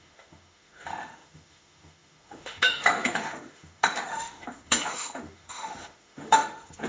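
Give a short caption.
Metal slotted spatula scraping and knocking against a non-stick kadai as nuts and raisins are stirred in ghee. The strokes come in quick runs.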